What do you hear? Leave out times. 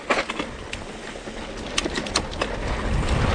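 Mountain bike ridden over rough cross-country trail, with scattered clicks, knocks and rattles from tyres and frame over bumps.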